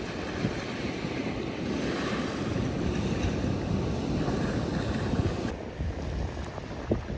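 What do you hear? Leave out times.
Small waves washing onto a sandy beach, with wind rumbling on the microphone.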